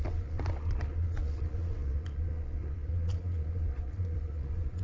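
Steady low room hum with a faint steady tone, broken by a few scattered light clicks and creaks.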